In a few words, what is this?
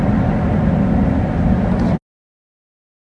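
car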